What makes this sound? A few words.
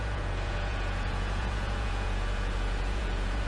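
tractor engine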